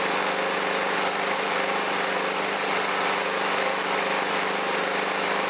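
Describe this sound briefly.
Small engine running steadily at a set speed, driving a generator under about 350 watts of electrical load. It is running in standard trim on liquid fuel only, without HHO, during a baseline fuel-consumption test.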